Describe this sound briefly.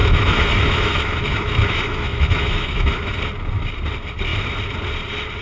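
Wind rushing over a motorcycle-mounted camera, with road noise, while riding.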